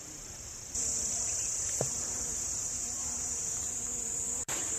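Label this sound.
insects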